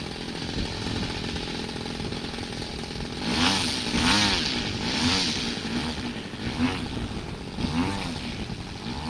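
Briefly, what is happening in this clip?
Radio-controlled model airplane's engine running at a steady idle.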